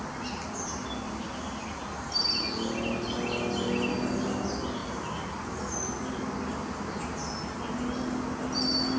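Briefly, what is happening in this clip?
Outdoor ambience: small birds chirping.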